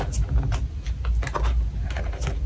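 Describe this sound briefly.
Clear plastic binder pocket sleeves crinkling and rustling as pages are turned and handled, with many scattered light taps and clicks over a steady low hum.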